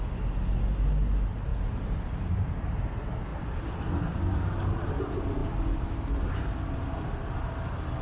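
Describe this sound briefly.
Road traffic close by on a wet street: cars, SUVs and vans idling and rolling past, with engines and tyres making a steady low rumble.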